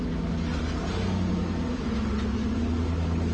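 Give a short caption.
Engine of a built Jeep TJ rock crawler running at low revs as it crawls up a rocky trail, its pitch rising and falling with the throttle.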